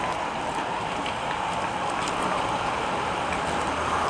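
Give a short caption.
A pack of racing road bikes passing close by: a steady rush of tyres on asphalt and spinning drivetrains, with scattered light clicks.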